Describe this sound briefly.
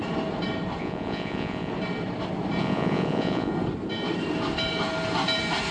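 Steam locomotive chuffing at a steady beat while blowing its whistle.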